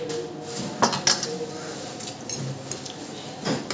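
Forks and spoons clinking and scraping against ceramic noodle bowls as two people eat, with a few sharper clinks about a second in and again near the end.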